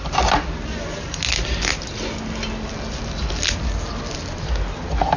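Short crisp snaps and clicks as fresh green vegetable stems are broken off by hand and laid onto a raw oyster in its shell, a handful of sharp ones spread through, the loudest about one and a half seconds in.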